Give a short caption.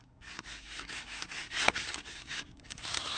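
Bill acceptor on a coin-operated kiddie ride whirring in short rasping bursts, over and over, as it draws a dollar bill in and pushes it back out: the crumpled bill is being rejected.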